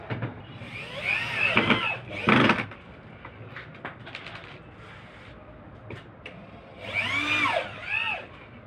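Corded electric drill run in two short bursts against a wooden board, its motor whine rising and falling in pitch each time, once about half a second in and again near the end, with small clicks and knocks between.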